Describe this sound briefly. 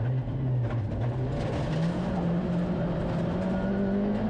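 Skoda Fabia Rally2 evo's turbocharged 1.6-litre four-cylinder engine heard from inside the cabin at stage pace, its revs climbing and dropping again and again through gear changes.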